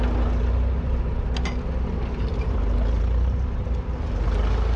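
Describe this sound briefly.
1944 Fordson Model N's 4.4-litre four-cylinder petrol/TVO engine running steadily under load while it pulls a two-furrow trailed plough through the soil.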